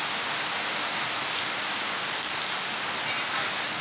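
Water running steadily and splashing onto a wet work surface, as from a tap during the cleaning of lobsters.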